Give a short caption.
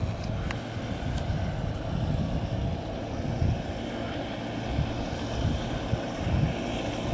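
Engines of a convoy of off-road 4x4 vehicles running on a dirt track, a steady low rumble, with wind on the microphone.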